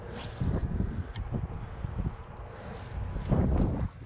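Wind gusting across the camera microphone: an uneven low rumble that swells and drops, strongest near the end.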